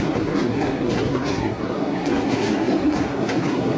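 Passenger train's coaches rolling past along the platform: a steady rumble with the wheels clicking and clattering irregularly over the rail joints.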